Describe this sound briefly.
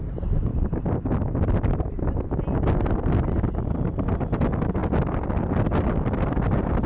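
Wind buffeting the microphone and road noise from a moving vehicle, a loud, steady rush with constant flutter, and faint voices underneath.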